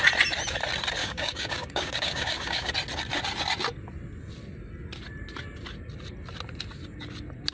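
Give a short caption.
The top of an aluminium Coca-Cola can rubbed back and forth against a stone, a rapid rasping scrape, grinding through the rim to take the lid off.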